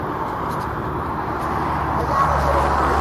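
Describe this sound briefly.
Steady road-traffic noise of a busy city street.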